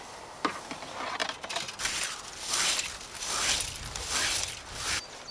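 Leaf rake dragged through dry, dead grass: a series of rustling, scratchy strokes about a second apart.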